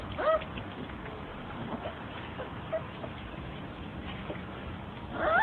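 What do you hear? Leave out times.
Blue-nose pit bull puppies whining.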